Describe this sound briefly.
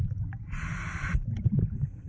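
Scuba regulator breathing underwater.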